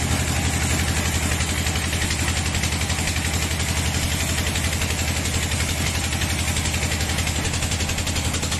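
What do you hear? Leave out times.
Sawmill bandsaw running steadily as it cuts through a teak log: a continuous low machine hum under the hiss of the blade in the wood.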